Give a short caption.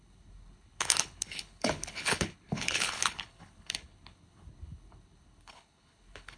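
Handling noises in a small room: scattered sharp clicks and short rustling or scraping bursts.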